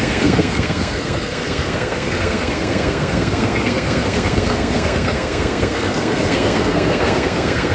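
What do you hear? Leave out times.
Freight train passing close by behind a DB Cargo electric locomotive.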